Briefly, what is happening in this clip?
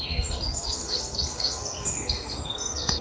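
A small songbird singing faintly.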